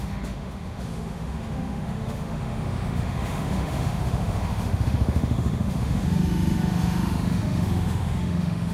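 Motor vehicle engine running close by, a low steady drone that grows louder about halfway through and holds there.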